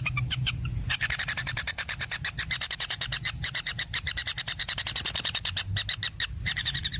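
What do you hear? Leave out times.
Kingfisher nestlings calling from the nest: rapidly pulsed, buzzy, rasping calls repeated over and over, over a low steady rumble.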